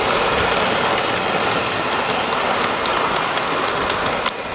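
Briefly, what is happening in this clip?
Garden-railway model trains running on 45 mm gauge track: a steady rolling rush with light clicks of wheels over the rail joints.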